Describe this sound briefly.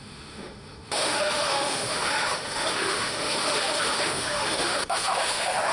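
A garden hose spray gun jetting water against an air conditioner's outdoor unit.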